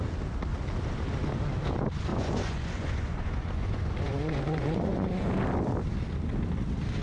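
Heavy wind noise buffeting the microphone at skiing speed, a steady loud rush with no pauses.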